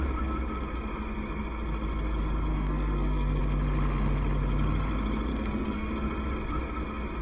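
Kawasaki ER-6f's parallel-twin engine running steadily while riding, a little louder with a steadier note from about two to four and a half seconds in.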